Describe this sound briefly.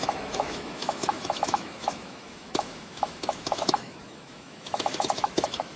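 Typing on a Microsoft Surface RT's detachable keyboard cover: faint, quick runs of light key taps, broken by short pauses.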